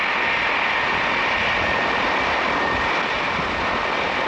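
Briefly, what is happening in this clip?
Helicopter running close by, a steady engine whine over heavy rotor noise.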